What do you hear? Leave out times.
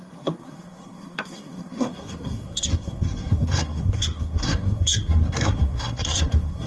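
Quick, irregular clicks and clinks of a socket wrench and metal parts as bolts on the EGR valve of a Ford 4.6 V8 are worked loose, over low rubbing and knocking close to the microphone.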